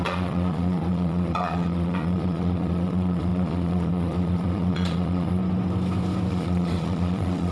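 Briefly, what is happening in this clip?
Steady mechanical drone with a low roar under a large pan of simmering chicken curry.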